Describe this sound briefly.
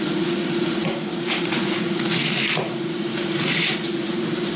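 Chef's knife dicing an onion on a plastic cutting board: scattered sharp taps of the blade on the board and short crunchy slicing sounds, with a steady hum underneath.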